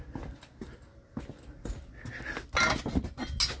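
Metal items being handled and moved, with light scattered clicks and then a loud clank about three seconds in, followed shortly by a sharp clink.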